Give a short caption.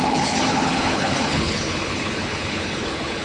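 Haas Mini Mill CNC vertical machining center running, a steady machine hum with several steady tones.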